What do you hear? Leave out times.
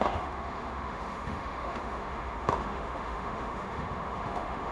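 Padel rally.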